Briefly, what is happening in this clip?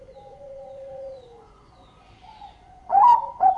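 Zebra dove (perkutut) singing.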